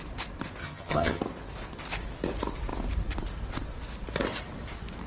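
Tennis rally on a clay court: a racket strikes the ball about every one and a half seconds, the near strikes loudest, with footsteps scuffing on the clay between hits.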